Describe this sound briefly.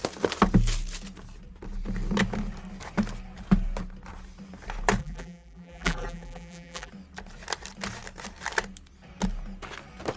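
Plastic shrink wrap being torn and crinkled off sealed trading card boxes, with cardboard boxes handled and set down. Irregular rustling and crackling with scattered sharp clicks.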